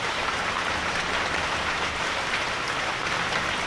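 Gentle rain falling, faint and steady.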